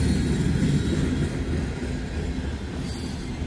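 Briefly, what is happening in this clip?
Long CSX manifest freight train rolling past: the steady rumble of freight car wheels on the rails.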